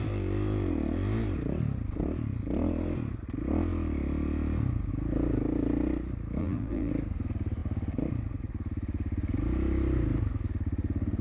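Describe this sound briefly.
Dirt bike engine revving up and down with the throttle as the bike is ridden along a rough forest trail, heard close from the rider's helmet.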